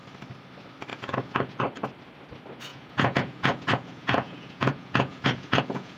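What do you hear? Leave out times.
Wood-carving chisel being tapped into a wooden panel.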